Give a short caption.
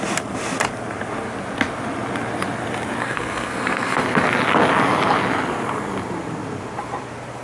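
HO-scale model EF81 electric locomotive running light on sectional track: a steady buzzing motor hum with sharp clicks of the wheels over rail joints and turnouts.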